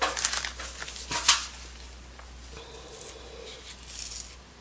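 Soft scraping and rustling of a wooden craft stick working thinset mortar, dabbed onto the metal satellite dish and scooped from a plastic tub, with gloved hands handling the tub. Two short scrapes in the first second and a half, then fainter rustling.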